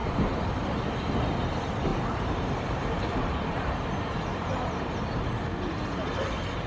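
Passenger coaches of a departing steam train rolling steadily past below, a continuous even rumble, with people's voices from the platform.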